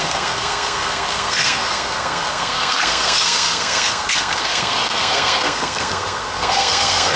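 Cloth rubbing over the metal bed of a jointer, buffing off dried paste wax, with a few short knocks; the sharpest knock comes about three seconds in.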